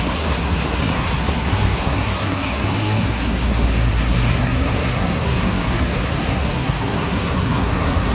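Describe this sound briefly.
Steady traffic on a busy wet city avenue: cars and vans passing, with a low engine rumble and tyre noise on the wet road.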